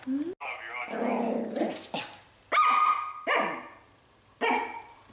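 Chihuahua puppy barking a few short, sharp, high-pitched yaps, the loudest about two and a half seconds in.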